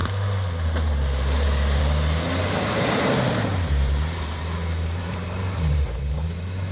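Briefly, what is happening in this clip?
Jeep Wrangler engine revving up and down as it crawls through deep muddy ruts, its pitch rising and falling again and again.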